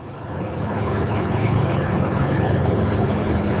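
Steady low engine rumble of a motor vehicle, swelling over the first half second and then holding.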